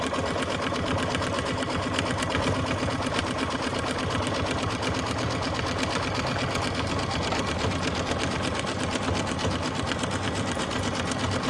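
Baby Lock Solaris embroidery machine stitching a tack-down outline through thick layers of fabric and batting, slowed down to about 500 stitches a minute: a steady, rapid, even run of needle strokes.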